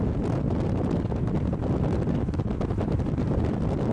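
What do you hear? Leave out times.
Steady rush of road and wind noise from a moving vehicle at highway speed, with wind buffeting the microphone.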